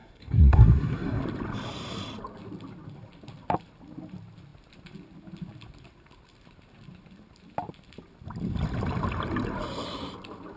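Scuba diver breathing through a regulator underwater: two rushes of exhaled bubbles, one just after the start and one near the end, with a few sharp clicks between them.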